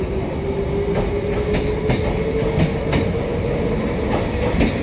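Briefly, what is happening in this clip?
381 series electric limited express train pulling away from the platform: a low rumble that grows steadily louder as it gathers speed.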